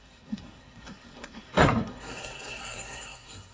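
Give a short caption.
A few sharp knocks.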